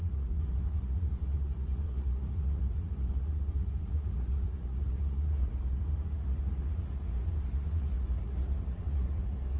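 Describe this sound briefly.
Twin MerCruiser 7.4-litre V8 inboard engines running at low speed, a steady low rumble, as the boat is manoeuvred slowly on the shifters.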